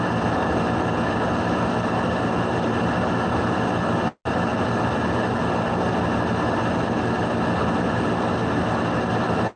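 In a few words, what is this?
background drone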